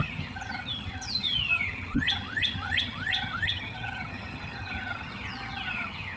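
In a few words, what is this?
wild turkey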